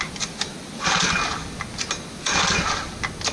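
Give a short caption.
A string of short knocks and rattles.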